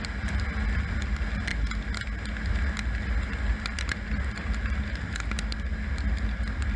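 Kawasaki KLR650's single-cylinder engine running at road speed under a steady rush of wind, with scattered sharp ticks of raindrops striking the camera.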